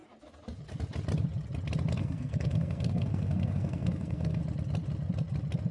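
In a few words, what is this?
engine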